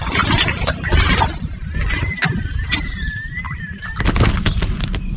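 Australian magpie bathing in a plastic tub of water: light splashing on and off, with a burst of sharper splashes about three-quarters of the way through. A faint wavering whistle runs through the middle.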